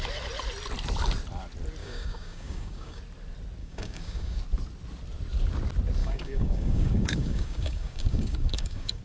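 Wind rumbling on the microphone and river water against the hull of an aluminum jon boat, heaviest in the second half, with a few sharp knocks near the end.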